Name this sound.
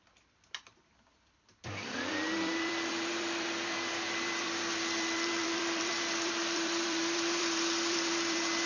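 vacuum cleaner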